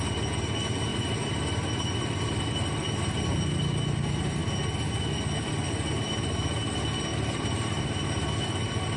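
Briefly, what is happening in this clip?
Steady machinery running, with a constant high whine over a rumbling noise.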